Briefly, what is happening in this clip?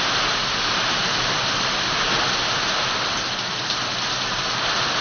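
Steady heavy typhoon rain pouring down amid strong wind.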